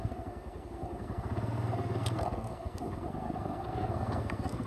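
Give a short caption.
Motorcycle engine running steadily on a rough off-road track, with many short sharp clicks and rattles throughout.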